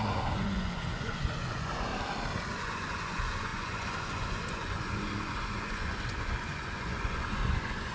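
A steady, distant engine drone whose pitch glides slowly.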